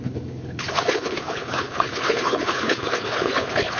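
Hands dunking and scrubbing a muddy plastic toy truck in a basin of foamy water: irregular splashing and sloshing that starts suddenly about a second in, over a steady low hum.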